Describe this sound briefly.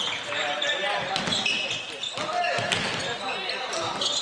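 Floorball game sounds echoing in a large sports hall: players and bench calling and shouting, over repeated knocks of plastic sticks and ball and steps on the court floor.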